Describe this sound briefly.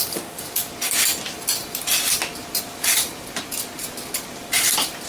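Hand vegetable peeler scraping the skin off a daikon radish: a series of short, irregularly spaced scraping strokes.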